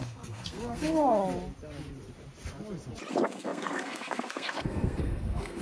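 People's voices, with a long swooping up-and-down exclamation about half a second in. The sound changes abruptly a little over two and a half seconds in.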